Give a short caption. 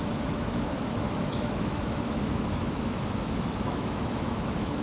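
Steady high-pitched chirring of insects over a constant low rumble.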